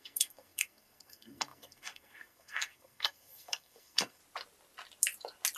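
Close-miked mouth sounds of chewing sticky yakgwa honey cookie and ice cream: irregular wet clicks and smacks, several a second, the loudest about three and a half seconds in.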